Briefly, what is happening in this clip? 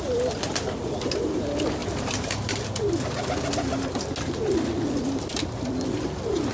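A flock of domestic pigeons cooing continuously, many low warbling coos overlapping. A few sharp knocks break in now and then.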